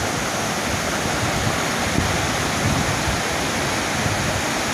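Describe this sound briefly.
Waterfall cascading in several strands over a rock face: a steady, even rush of falling water.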